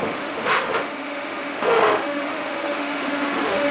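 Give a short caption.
AC TIG welding arc on aluminum, buzzing at about 120 Hz AC frequency.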